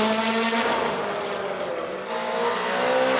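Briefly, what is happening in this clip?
Rally cars passing one after another at full throttle, each engine revving hard up through the gears with quick upshifts, the pitch climbing and breaking again and again. Tyre noise rises from the road as they go by.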